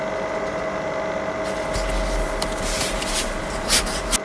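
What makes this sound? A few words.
locker door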